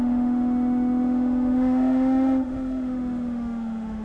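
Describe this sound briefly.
Ford GT's twin-turbo 3.5-litre V6 through a QuickSilver Inconel exhaust, revving hard several times.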